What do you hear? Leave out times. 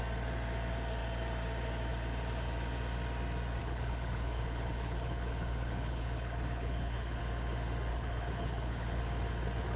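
LS MT235 compact tractor's diesel engine running steadily, heard close up, with a constant low drone and a few steady whining tones above it.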